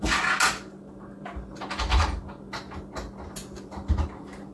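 Household clatter: a short scraping rustle that ends in a sharp knock, a dull thump about two seconds in, scattered light clicks, and another dull thump near the end.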